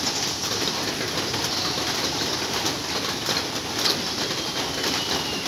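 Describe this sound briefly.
Heavy rain falling on a large roof, a steady dense hiss heard inside a big hall.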